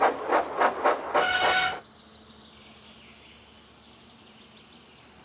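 Steam locomotive chuffing in a quick, even rhythm of about four puffs a second, with a short whistle about one and a half seconds in. Then it cuts off abruptly, leaving a faint outdoor background with birds.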